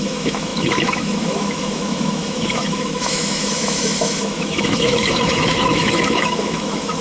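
Scuba diver breathing through a regulator underwater: a short hiss of inhalation about two and a half seconds in, then a longer burble of exhaled bubbles, with a brief bubble burst near the start.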